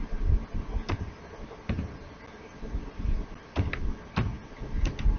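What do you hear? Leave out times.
Computer keyboard keystrokes: a few slow, separate key clicks as a word is typed, over a low background rumble.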